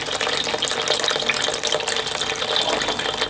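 Cooled wort running in a thin steady stream from a boiler tap through a copper pipe into a plastic fermenting bucket, splashing and crackling onto the froth collecting at the bottom.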